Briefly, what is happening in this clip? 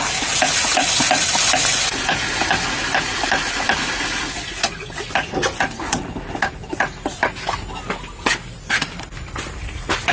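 Knife and cleaver work on raw food: a run of sharp clicks and scrapes throughout.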